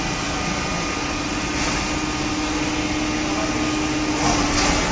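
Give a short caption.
Automatic horizontal waste-paper baler and its feed conveyor running, a steady machine hum with one constant tone.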